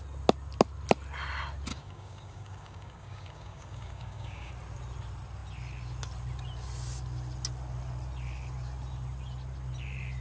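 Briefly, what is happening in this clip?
Wooden pestle pounding in a small clay mortar.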